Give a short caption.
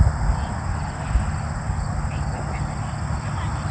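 Outdoor pasture ambience: an uneven low wind rumble on the microphone under a steady high drone of insects.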